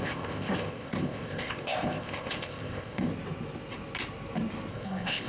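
A run of sharp, separate clicks as draughts pieces are set down and moved on the board and the game clock is pressed during a rapid game, about seven clicks over four seconds.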